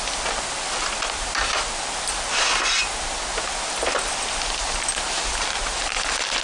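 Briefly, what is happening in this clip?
Fabric carry case rustling and crinkling as the rolled-up aluminum tabletop of a camp table is packed into it, with scattered sharp clicks and light rattles from the aluminum pieces, in uneven short bursts.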